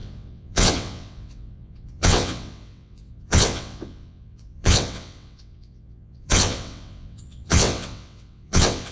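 Suppressed B&T APC9 9mm carbine firing eight single shots, one every second or so, at a slow, uneven pace. Each is a sharp, short report followed by a brief echo off the indoor range.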